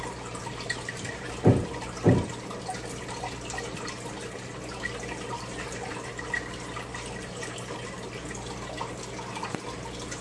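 Aquarium water trickling and dripping over a steady low hum, with faint ticks throughout. Two dull thumps come close together about two seconds in.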